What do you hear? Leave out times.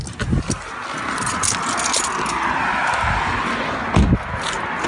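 A bunch of keys jangling while someone walks with a handheld phone, with small clicks throughout and a few louder knocks that could be footsteps on wooden deck boards.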